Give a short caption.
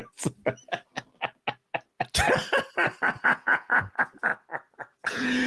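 Two men laughing hard.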